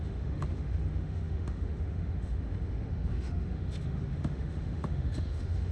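Basketball bouncing on an outdoor hard court, about eight sharp, irregularly spaced bounces, over a steady low background rumble.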